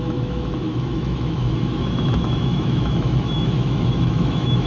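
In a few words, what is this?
wind noise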